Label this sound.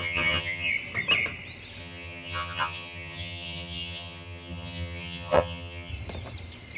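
bird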